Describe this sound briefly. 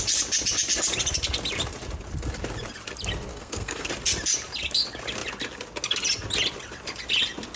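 A flock of budgerigars chirping in many short, sharp calls while they feed on fresh grass, with rustling and wing flutters among them.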